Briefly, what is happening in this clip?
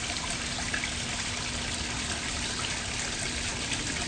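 Small garden pond waterfall trickling and splashing steadily over rocks into the pond, with a faint steady low hum underneath.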